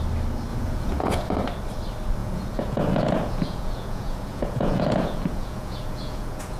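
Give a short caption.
A few sharp clicks.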